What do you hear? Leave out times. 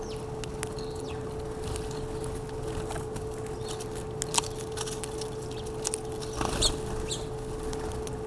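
Small seed-eating birds at a feeder chirping in short, scattered calls over a steady hum.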